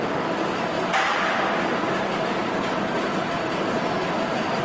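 Citrus sizing machine and its exit conveyor belts running: a steady mechanical din with frequent small knocks and clatter, and a sudden louder burst of clatter about a second in.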